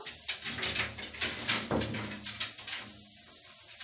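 A soaked blue-and-gold macaw shaking out its feathers and flapping its wet wings, a quick series of short splashy flutters and spatters over water from a running shower.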